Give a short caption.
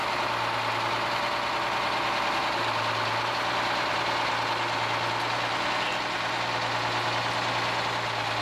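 Diesel engine of a 1983 Peterbilt 348 concrete pump truck running steadily as the truck manoeuvres slowly, its low hum swelling and easing. A few brief sharp sounds cut in.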